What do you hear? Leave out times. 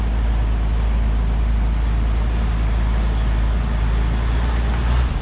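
Maybach HL42 six-cylinder petrol engine of a WWII German halftrack running, now that its magneto has been refitted and timed.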